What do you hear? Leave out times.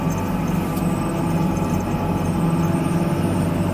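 Excavator's diesel engine running steadily as the machine travels along the road, heard from inside the cab.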